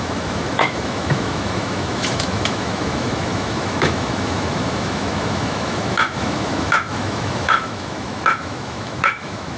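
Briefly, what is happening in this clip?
Machete blade striking a wooden stick to split and shape it.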